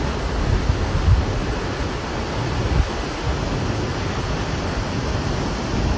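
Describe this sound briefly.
Steinsdalsfossen waterfall rushing steadily as its water crashes onto the rocks at its foot, with an uneven low rumble under the hiss.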